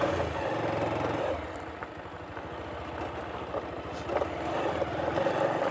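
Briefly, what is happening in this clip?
Motorcycle engine running as the bike rides slowly over a rough dirt track, its note rising and falling with the throttle.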